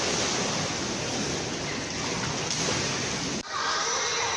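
Children splashing and swimming in an indoor swimming pool: a steady wash of churning water noise, which drops out for an instant about three and a half seconds in.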